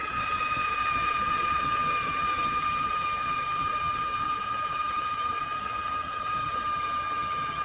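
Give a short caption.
Drill running at a steady high whine as its bit bores a hole through a centrifugal pump's worn wear ring, the cut that frees the ring from its bore.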